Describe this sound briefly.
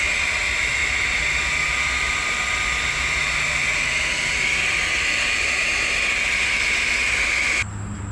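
Hot-air plastic welding gun running, a steady blowing hiss.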